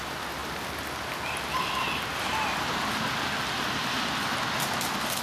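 A steady outdoor hiss, with a few faint short goose calls about one and a half seconds in and a few sharp clicks near the end.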